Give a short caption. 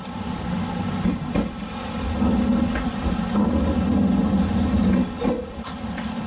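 Hokutosei sleeper train rolling slowly through a station yard: a steady low rumble with scattered knocks and clicks as the wheels cross rail joints and points.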